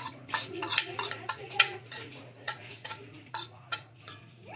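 A spoon clinking and scraping against a stainless steel bowl while mixing sliced okra into beaten egg, with repeated quick clicks. A brief voice sounds near the end.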